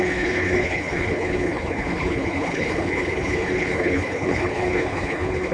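Class 345 Aventra electric multiple unit passing at steady speed: a continuous rumble of wheels on rail with a steady whine over it.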